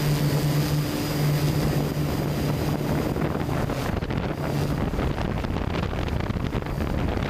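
Camera drone's propellers humming steadily, with wind rushing over its microphone. The hum fades and returns several times through the middle.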